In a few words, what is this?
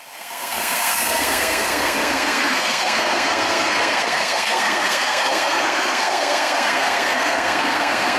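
freight train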